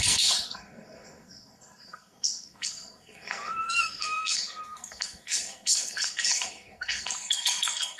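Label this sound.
monkey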